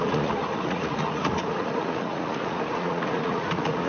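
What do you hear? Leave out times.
A 7.25-inch gauge miniature steam train running along its track, heard from the passenger car: a steady rumble and rattle of wheels on rails, with scattered sharp clicks.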